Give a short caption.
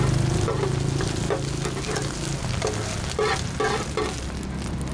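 Food sizzling on a flat steel griddle, with metal tongs and a spatula clacking and scraping on the hot plate.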